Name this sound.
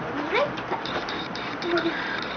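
child voice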